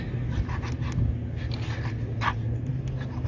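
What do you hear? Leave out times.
A kitchen knife slicing raw mullet on a cutting board: short scratchy strokes and light taps of the blade at irregular intervals, over a steady low hum.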